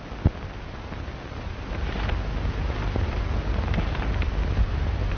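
Steady hiss and scattered crackle of an old optical film soundtrack, with a sharp click about half a second in and a low hum coming in about two seconds in.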